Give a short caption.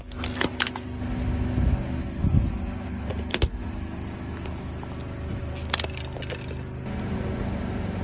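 A car tyre rolling over and crushing plastic objects.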